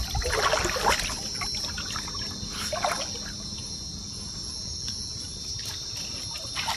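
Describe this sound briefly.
Water trickling and splashing as a wet cast net is gathered and handled in a river, in irregular small splashes. A steady high-pitched insect chorus sounds behind it.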